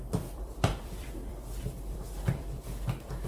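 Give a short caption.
Yeast dough being kneaded by hand on a floured worktop: soft, irregular thuds and pats.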